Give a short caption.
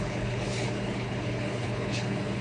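A steady, low mechanical hum, like a fan or appliance running in a small room, with a few faint soft rustles.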